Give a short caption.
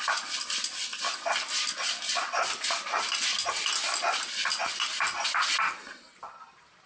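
Handheld grinding stone (nora) rocked back and forth over a flat stone slab (shil), crushing coriander leaves into paste: a run of rough scraping and knocking strokes.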